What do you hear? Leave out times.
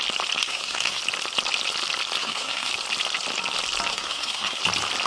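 Batter-coated shrimp deep-frying in a wok of hot oil: a dense sizzling and crackling.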